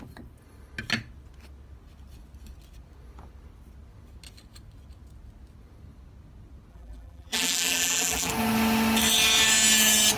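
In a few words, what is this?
rotary tool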